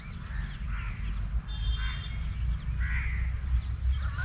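Crows cawing several times, with other birds calling, over a steady low rumble of wind on the microphone.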